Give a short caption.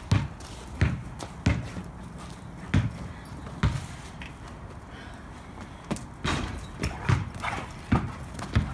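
Dogs playing rough on grass.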